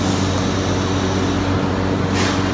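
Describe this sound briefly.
Brass foundry casting machinery and furnace running: a loud continuous drone with a steady low hum. Now and then there are short hisses and clanks from the gravity casting machine, whose hot die is steaming.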